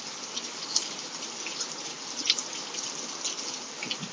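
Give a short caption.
Heavy rain falling steadily, with many scattered sharp taps of drops landing close by.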